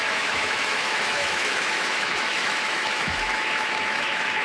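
Studio audience applauding steadily after a correct password guess.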